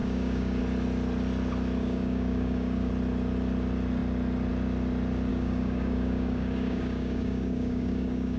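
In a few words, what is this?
engine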